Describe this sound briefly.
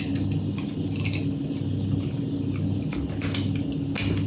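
Small brass parts of an antique two-lever furniture lock clicking and clinking as the levers are fitted back into the lock case.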